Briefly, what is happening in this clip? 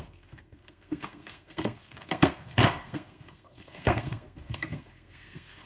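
Irregular rustling and knocking of packaging as items are taken out of a large cardboard shipping box.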